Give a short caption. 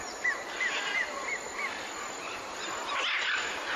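Birds chirping and calling.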